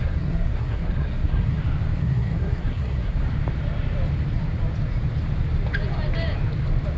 Zhongshan S. Rd., Taipei City - Intersection
Sitting opposite roadside diner, Far from protest activities, The crowd, Traffic Noise, Sony PCM D50 + Soundman OKM II
Taipei City, Zhongzheng District, 景福門